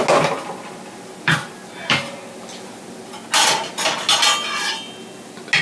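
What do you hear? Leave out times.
Stainless-steel air fryer accessories (a rotisserie basket and a non-stick drip tray) clinking and knocking against each other and the table as they are handled. The knocks are scattered and some ring briefly.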